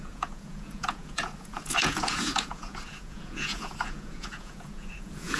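Handling noises of a plastic toy RC helicopter being moved and set down in its carrying case: faint scattered clicks and light knocks, a sharper click about two seconds in, and a short rustle near the end.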